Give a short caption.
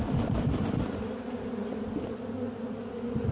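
A mass of honeybees buzzing in a steady hum, the sound of a colony freshly shaken out of a box during a transfer into a hive.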